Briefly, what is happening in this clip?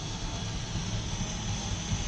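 Small cordless drill motor running steadily with a continuous whine, its bit pressed against the trunk's sheet-steel floor without biting through: a failed attempt to drill the metal.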